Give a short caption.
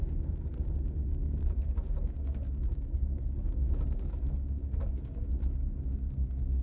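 Car driving over a rough unpaved dirt road, heard from inside the cabin: a steady low engine and tyre rumble with frequent small knocks and rattles from the bumpy surface.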